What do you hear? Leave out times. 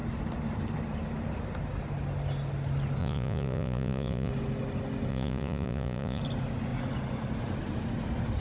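Pickup truck engine running at low speed while towing a boat trailer on a launch ramp. It is a steady low hum.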